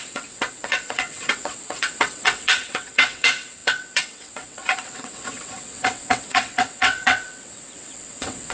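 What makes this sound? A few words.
chopping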